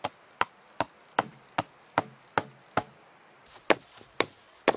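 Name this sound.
knife chopping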